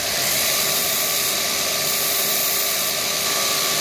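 Bench grinder with a belt-grinder attachment running steadily, having just spun up to speed at the start.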